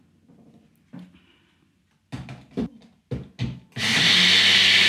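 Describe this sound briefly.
Personal bullet-style blender: a few knocks and clicks as the cup is seated on its motor base.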